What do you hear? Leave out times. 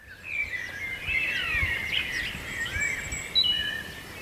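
A steady hiss fades out.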